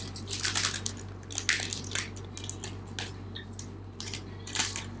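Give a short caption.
A small plastic seasoning sachet crinkling as it is torn open and squeezed out, in a dense run of quick, bright crackles.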